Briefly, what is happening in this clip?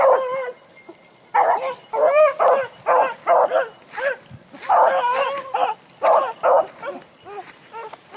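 Beagles baying in quick, repeated calls, with a couple of short lulls.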